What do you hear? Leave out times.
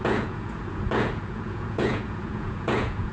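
Jump rope turning in a steady rhythm.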